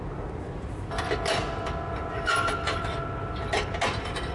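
A GEnx fuel manifold tube knocking and clinking against the engine's surrounding metal tubing as it is worked into position: about five sharp metallic knocks with a short ringing tone, starting about half a second in, the loudest near the middle.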